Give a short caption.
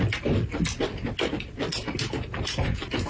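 Close-miked chewing of thin Chinese pancake (jianbing) wraps rolled around raw greens, with many quick, crisp crunches and wet mouth clicks following one another unevenly.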